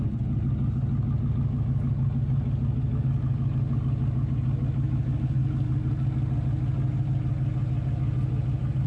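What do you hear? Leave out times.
1978 Pontiac Phoenix engine idling steadily through its exhaust.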